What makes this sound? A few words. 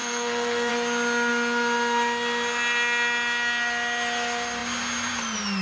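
router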